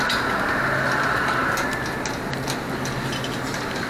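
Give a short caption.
Store background noise: a steady low hum under a general hubbub.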